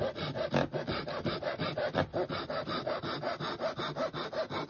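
A handsaw cutting through a round wooden dowel held in a mitre box, in quick, even back-and-forth strokes.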